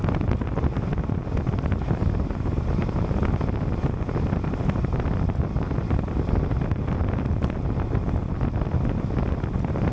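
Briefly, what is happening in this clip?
Heavy wind buffeting on the microphone of a camera riding along with a road bike at speed, a steady low rumble with no breaks.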